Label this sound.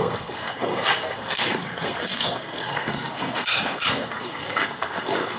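kitchen utensils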